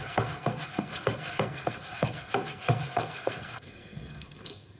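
A spoon stirring stiff, shaggy bread dough in a stainless steel bowl: quick, regular scraping strokes, about three a second, stopping about three and a half seconds in. This is the first mix of a no-knead dough, working the last dry flour into the dough.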